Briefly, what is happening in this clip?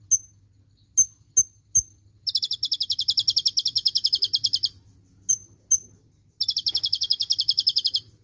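Kolibri ninja sunbird singing.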